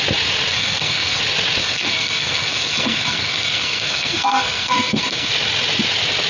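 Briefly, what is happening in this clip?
Spiced chicken braise (ayam ungkep) sizzling steadily in a pan.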